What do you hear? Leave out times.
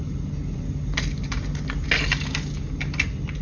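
Light clicks, taps and a brief scrape of die-cast toy cars being set onto and pushed along the decks of a toy car-carrier trailer.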